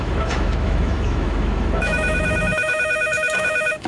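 A low, steady rumble fills the first part. About halfway in, a desk telephone starts ringing and rings until it is cut off at the end as the receiver is picked up.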